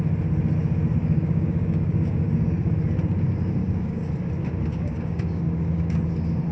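Steady running noise inside a moving diesel passenger train: a constant low engine hum over the rush and rumble of wheels on the track.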